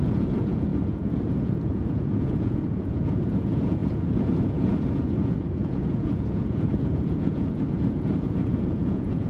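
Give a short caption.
Steady road noise of a car cruising at freeway speed, heard from inside the cabin: a low, even rumble of tyres and wind that hardly changes.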